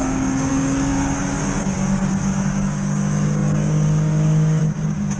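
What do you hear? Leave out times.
BMW E36 323i touring car's straight-six engine heard from inside the cabin, running hard at racing pace and revving up through the gears.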